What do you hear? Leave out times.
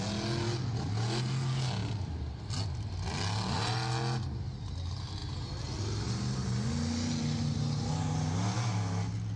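Monster truck engines revving hard through a race, their pitch climbing and dropping again and again as the drivers get on and off the throttle.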